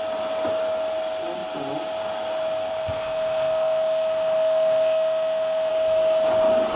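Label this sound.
vacuum cleaner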